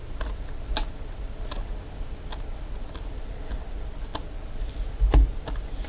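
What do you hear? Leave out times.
Topps Chrome baseball cards being flipped and slid one behind another in the hand, giving light, irregular clicks and ticks.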